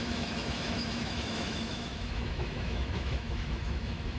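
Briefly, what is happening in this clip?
A long freight train of loaded open wagons rolling past at speed: a steady heavy rumble with rhythmic wheel clatter over the rail joints.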